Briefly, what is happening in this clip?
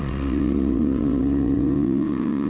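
Dirt bike engine being ridden along a trail, revving up and dropping back again and again as the throttle is opened and closed, with brief lulls where it backs off.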